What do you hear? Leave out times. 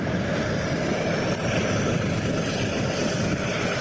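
Steady rush of wind buffeting the microphone on the roof of a moving train, mixed with the train's running rumble.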